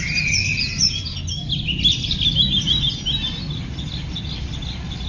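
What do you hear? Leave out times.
Small birds chirping in scattered groups.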